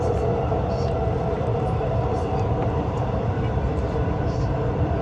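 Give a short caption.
Subway train running, heard from inside the car.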